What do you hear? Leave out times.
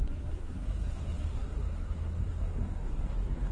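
Isuzu Elf minibus's diesel engine and road noise at speed: a heavy, steady low rumble with engine tones that shift up and down as it accelerates.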